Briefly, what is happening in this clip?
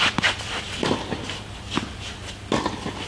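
Tennis ball being played on a clay court.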